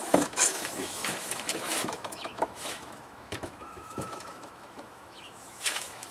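Handling noise as an aluminium-framed solar panel is slid out of its cardboard shipping box and lifted: scrapes, rustles and knocks of cardboard and frame, with a brief squeak about three and a half seconds in.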